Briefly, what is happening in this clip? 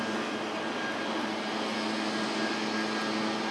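Steady distant engine drone with a constant low hum.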